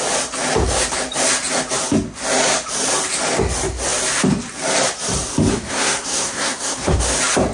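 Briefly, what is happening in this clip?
Carpet grooming rake dragged back and forth through freshly cleaned carpet pile in quick, repeated rasping strokes.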